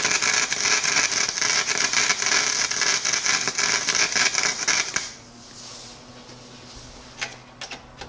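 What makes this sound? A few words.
welder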